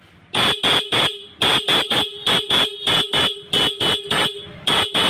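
A scooter's newly fitted pair of electric disc horns being sounded together in short repeated beeps, in quick groups of about three, starting about half a second in. The horns are being tested after installation to check that both sound loud.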